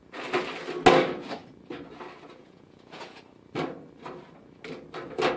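Things being taken out of a steel toolbox drawer: plastic bags of hardware rustling, and small objects knocking and scraping on the sheet-metal drawer floor in a string of separate clatters. The sharpest knock comes a little under a second in.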